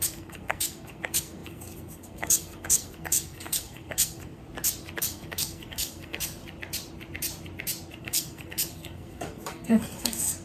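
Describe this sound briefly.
Close-microphone crackling of hair being handled and scrunched, a dense run of quick, crisp clicks, over a faint steady hum.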